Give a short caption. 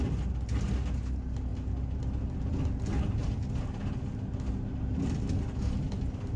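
City bus driving, heard from inside its cabin: the engine and drivetrain run with a steady low rumble and an engine note that shifts as the bus changes speed.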